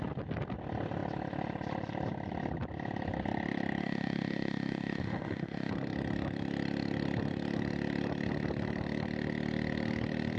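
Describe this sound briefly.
Motorbike engine running steadily while riding along a road, with road and wind noise.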